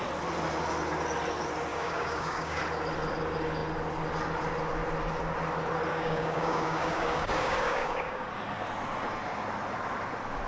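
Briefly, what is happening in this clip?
Cars and trucks passing on a multi-lane road: tyre noise with a steady engine tone underneath.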